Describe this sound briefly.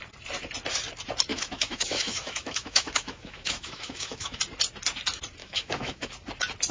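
Two people eating: chewing and sipping mouth sounds, with spoons and chopsticks clicking on glass cups and plates. It comes as many short, irregular smacks and clicks.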